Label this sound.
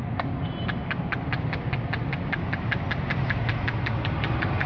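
traffic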